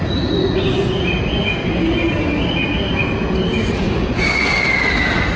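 Platform noise beside a standing JR East E131-series electric train: a steady low hum with faint high tones. About four and a half seconds in, a brief louder hiss with a falling squeal.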